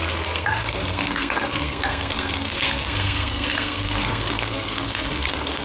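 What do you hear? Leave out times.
Cooked rice and sliced garlic sizzling steadily in hot oil in a frying pan while a wooden spatula stirs and tosses it, knocking against the pan several times.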